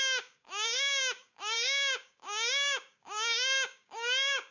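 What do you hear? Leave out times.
Two-week-old newborn fussing with short whimpers.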